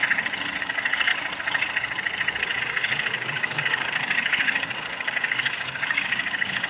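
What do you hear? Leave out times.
00 gauge model train running along the track, heard close up from the onboard track camera: a steady running noise of wheels and drive with an even pulsing.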